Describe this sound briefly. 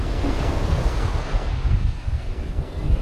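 Small waves washing onto the beach, with wind buffeting the microphone in a steady low rumble.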